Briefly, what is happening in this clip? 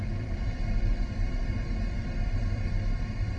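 Steady low rumble with a constant deep hum: water circulation in a salmon-rearing tank, heard through an underwater camera.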